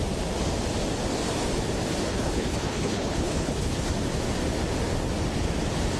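Ocean surf breaking onto a sandy beach, a steady wash of waves without a break, with wind buffeting the microphone.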